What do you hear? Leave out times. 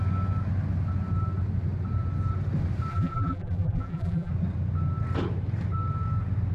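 Heavy diesel engines of a Liebherr 984 mining excavator and dump trucks running steadily with a deep hum.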